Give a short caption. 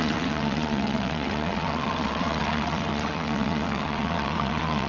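Boat motor running steadily at trolling speed: an even low drone with a steady hiss over it.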